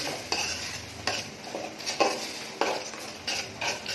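A metal spoon stirring chunks of beef in thick spiced gravy in a metal pot, with irregular scrapes and clinks of the spoon against the pot's side and bottom, roughly once or twice a second.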